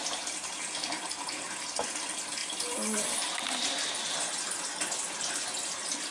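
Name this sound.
dog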